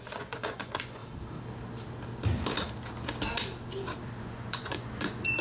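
Small, irregular metal clicks and ticks as tiny screws are set into a metal bracket and turned with a precision screwdriver. A steady high beep starts near the end.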